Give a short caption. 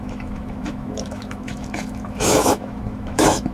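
A person slurping and chewing jjajangmyeon (black-bean-sauce noodles): about five short, loud slurps, with small clicks and chewing between them. A steady low hum underneath.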